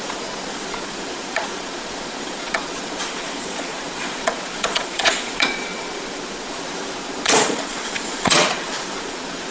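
Sanyo RD 5372 cassette deck's transport buttons being pressed: scattered light clicks, then two much louder clacks about a second apart near the end as the deck goes into record and pause.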